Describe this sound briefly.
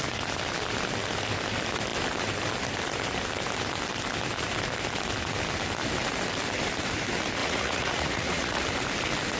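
Heavy rain pouring onto a flooded road: a dense, steady hiss of rain hitting standing water.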